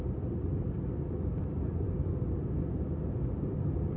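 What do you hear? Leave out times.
Steady cabin noise inside an Airbus A320-232 in descent: the drone of its IAE V2500 engines mixed with airflow rush. It is an even low rumble that does not change.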